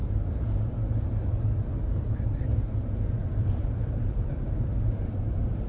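Steady low rumble of background noise with faint voices in it.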